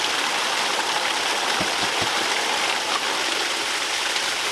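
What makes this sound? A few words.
water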